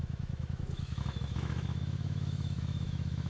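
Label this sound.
ATV engine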